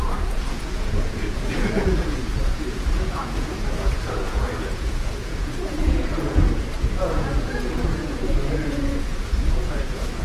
close to rain gutter, Nanzenji, Kyoto - raindrops on dry rock garden and kawara
Kyoto Prefecture, Japan, November 2014